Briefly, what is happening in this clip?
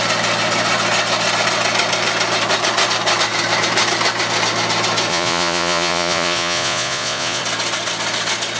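Avant 635 compact loader's engine running steadily under hydraulic load, with the fast, even clatter of a Slanetrac hedge trimmer's reciprocating cutter bar cutting through hedge and branches.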